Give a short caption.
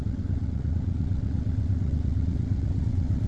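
CSX freight train approaching on the rails.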